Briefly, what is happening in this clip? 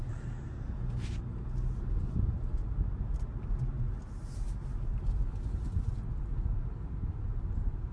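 Steady low rumble of a car in motion, heard from inside the cabin, with a few faint clicks.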